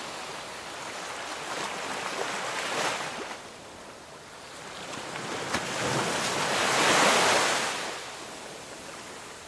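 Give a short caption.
Ocean surf.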